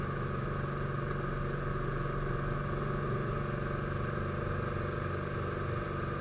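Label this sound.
aircraft engine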